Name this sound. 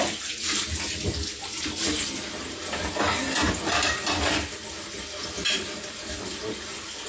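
kitchen tap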